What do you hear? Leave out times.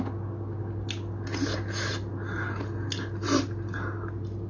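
Close chewing of chicken shawarma eaten by hand: irregular wet mouth clicks and smacks, a few louder ones scattered through, over a steady low hum.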